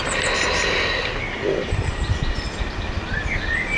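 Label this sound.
ambience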